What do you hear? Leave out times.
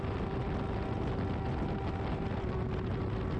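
Road-racing motorcycle engine running hard at high revs, heard from an onboard camera with heavy wind rush over the microphone.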